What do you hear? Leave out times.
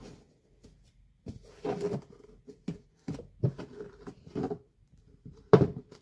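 Hands unboxing a rigid cardboard gift box: a ribbon being untied and pulled, scattered taps and knocks on the cardboard, and scraping and rustling as the drawer-style box slides open and a paper envelope is handled.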